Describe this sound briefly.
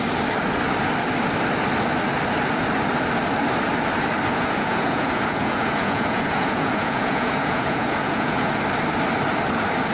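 Small waterfall pouring into a rock plunge pool: a steady rushing of falling water.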